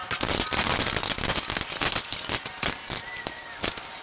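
A fast, irregular run of small metallic clicks and taps as fittings on the steel lid of a 10-gallon paint-style pressure pot are handled and fitted, thinning out toward the end.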